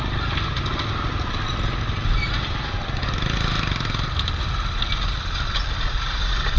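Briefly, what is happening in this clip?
Small motorcycle engines running at low speed.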